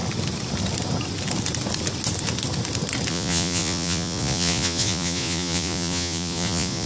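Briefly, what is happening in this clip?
Wood campfire burning.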